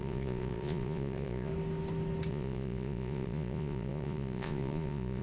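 Airliner cabin noise while taxiing after landing: a steady low rumble with a constant multi-pitched hum from the engines and cabin air system. A few faint clicks come through, about half a second in, around two seconds in, and near the end.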